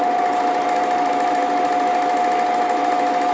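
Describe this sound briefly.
Film projector running.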